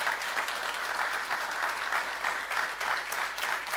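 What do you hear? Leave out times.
A large seated audience applauding.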